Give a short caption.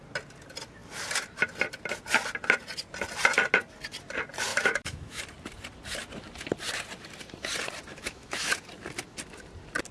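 Potato being sliced on a flat stainless steel slicer over a steel plate: repeated scraping strokes across the blade.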